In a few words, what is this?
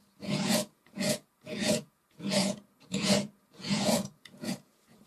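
palette knife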